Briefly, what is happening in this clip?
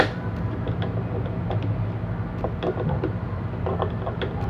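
Scattered plastic clicks and knocks as a table fan's blade hub is handled and screwed onto the motor shaft with a screwdriver.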